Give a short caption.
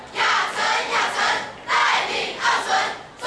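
A large group of students shouting in unison.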